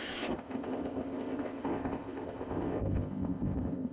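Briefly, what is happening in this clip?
Ryobi cordless drill running steadily at the wooden stud.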